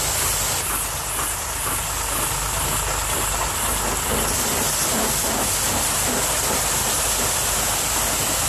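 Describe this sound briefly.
Pressure washer jet spraying onto a car's body panels: a steady hiss of water over the low hum of the pump motor.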